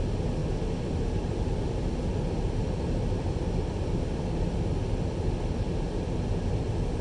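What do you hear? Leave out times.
A truck's engine idling, heard from inside the cab as a steady low rumble while the truck stands still.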